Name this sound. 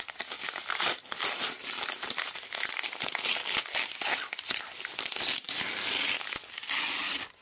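paper mailer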